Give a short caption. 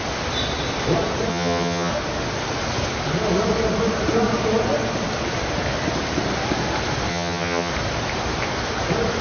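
Steady rushing of water from a double-jet FlowRider sheet-wave machine: a thin sheet of water pumped at speed up the ride surface. Voices in the background.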